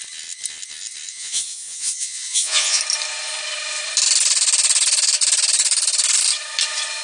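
Chisel paring and scraping hardwood in a joint: a run of small clicks and scrapes. About three and a half seconds in, a loud, steady wood-on-wood rubbing sets in for a couple of seconds as a wooden piece slides into the joint.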